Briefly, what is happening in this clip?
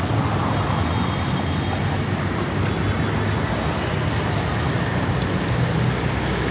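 City street traffic: car and other vehicle engines and tyres passing, a steady low rumble.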